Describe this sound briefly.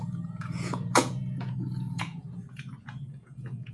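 Mouth sounds of eating tutut, small freshwater snails in spicy sauce, sucked out of their shells.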